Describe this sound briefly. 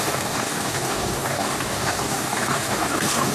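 Thick beef liver and potato curry bubbling in a karahi on a gas burner: a steady run of small irregular pops and gurgles.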